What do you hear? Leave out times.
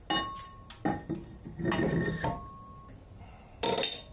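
Metal CBN grinding wheel being handled and fitted onto a bench grinder's shaft: a series of clinks and knocks, a few of them leaving a short ringing tone.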